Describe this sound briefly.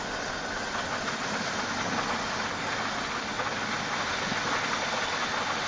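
Double-decker passenger train running along the track, a steady rumble and rattle of the moving coach.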